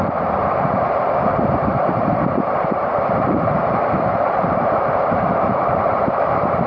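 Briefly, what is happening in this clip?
Strong wind buffeting the microphone in uneven gusts, over the steady running of a V180 (DR class 118) six-axle diesel-hydraulic locomotive's twin diesel engines as it creeps toward the platform.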